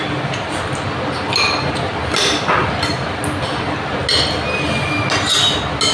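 Metal spoons and forks clinking against ceramic plates and bowls during a meal: about six separate sharp clinks, each with a short ring.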